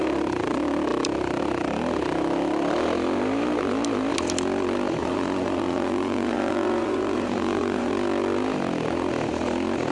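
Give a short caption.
Racing quad's engine running hard under load, its pitch rising and dropping again and again as the rider works the throttle and gears. A few sharp ticks come through along the way.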